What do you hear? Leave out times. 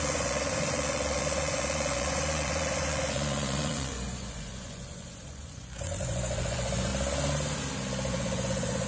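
Mahindra 595 DI tractor's diesel engine revving up and running hard under load as it tries to drag a loaded trolley out of deep mud.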